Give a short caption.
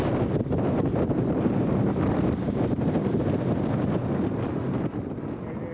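Bajaj Avenger 160 Street motorcycle under way, its engine largely covered by wind rushing over the camera microphone.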